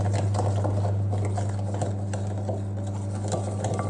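Wooden spoon stirring a thick melted-chocolate and sugar mixture in a glass bowl: irregular scraping and light knocks of the spoon against the glass, over a steady low hum.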